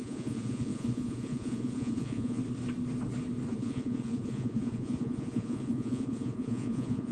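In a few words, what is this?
grill brush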